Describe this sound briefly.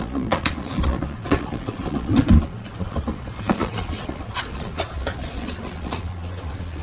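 A cardboard box being opened by hand: packing tape cut with small scissors and peeled off, cardboard flaps pulled open and plastic-wrapped parts handled, giving irregular scratches, taps and knocks.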